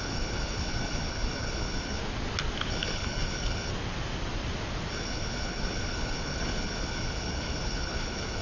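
Steady wind buffeting the microphone, a rough rushing noise heaviest in the low end, with one sharp click about two and a half seconds in.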